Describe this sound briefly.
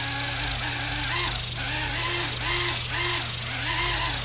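Radio-controlled helicopter in flight.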